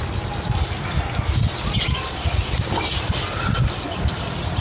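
Small birds chirping now and then, over a louder, irregular low thumping rumble.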